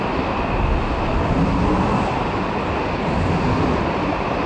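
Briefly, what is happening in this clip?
V/Line N class diesel-electric locomotive approaching from a distance with its passenger train: a low, steady rumble with no distinct events.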